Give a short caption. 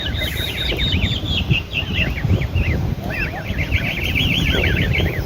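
A brood of Canada goose goslings peeping, many short high calls overlapping in quick succession, over a low rumble.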